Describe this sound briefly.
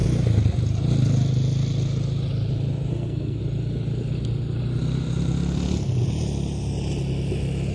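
A vehicle engine running steadily at around idle, its note wavering a little up and down.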